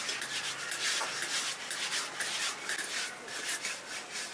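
Palms rubbing and rolling rice-flour dough into thin strands on floured wooden boards: a soft, dry rubbing with many light clicks and taps scattered through it.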